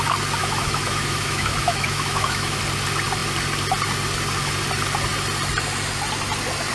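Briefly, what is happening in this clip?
Small electric circulation pump running with a steady low hum while its hose outflow jets water into a plastic tub of water, a constant rushing splash with scattered small bubbly pops.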